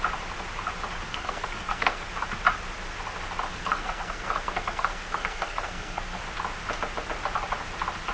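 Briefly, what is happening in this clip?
Typing on a mechanical keyboard with lubed silent red linear switches fitted with light 20 g actuation / 25 g bottom-out springs: a steady, fast patter of keystrokes.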